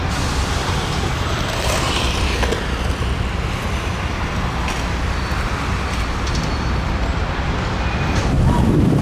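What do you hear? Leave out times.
Skateboard wheels rolling on concrete, a steady rumbling noise broken by a few sharp clacks of the board.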